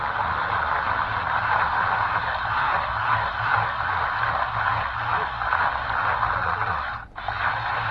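Twin small 130-size DC motors of a radio-controlled toy boat running, a steady buzzing whirr with water churning at the propellers, cutting out for a moment near the end and picking up again.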